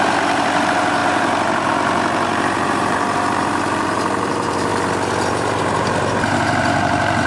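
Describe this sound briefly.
McCormick-Deering WD-6 tractor's four-cylinder diesel engine running steadily under load while pulling a two-furrow plough through turf. The engine's tone shifts abruptly a few times.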